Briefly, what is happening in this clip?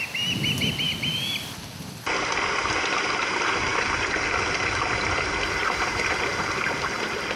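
A songbird singing a quick trill of about a dozen upslurred notes that climbs in pitch.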